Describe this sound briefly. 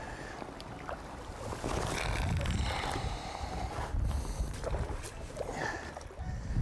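Wind buffeting the microphone, rising and falling in gusts, over small waves lapping against rocks.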